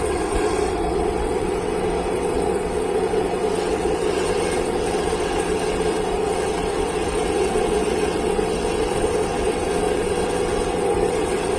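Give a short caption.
Electric milling spindle on a KUKA KR210 robot arm running steadily as it cuts into a white block: an even, unbroken machine whir with a thin high whine over it.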